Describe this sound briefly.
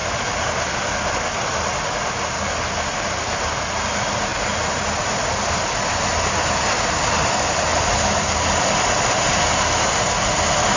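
Steady construction-site machinery noise from the diesel engines of a truck-mounted concrete pump and a concrete mixer truck running.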